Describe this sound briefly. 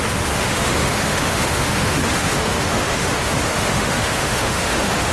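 Steady rain with rolling thunder.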